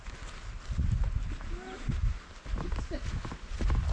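Footsteps of a person walking over a forest dirt and leaf-litter path, with uneven low rumble from wind or handling on the microphone.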